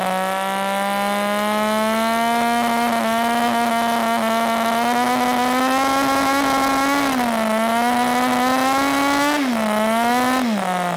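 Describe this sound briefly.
Toyan 2.4 cc miniature Wankel rotary engine.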